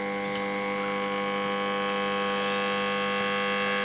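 1947 STC Bantam C141 valve radio buzzing through its speaker as it powers up: a steady mains hum that grows slowly louder as the HT voltage is brought up, with no station coming through.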